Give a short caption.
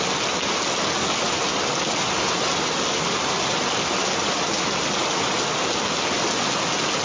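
Steady rain falling, an even hiss that neither rises nor falls.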